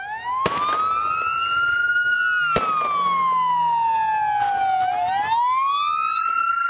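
Police vehicle siren sounding a slow wail: a single tone rising, falling and rising again over several seconds. Three brief sharp clicks cut across it.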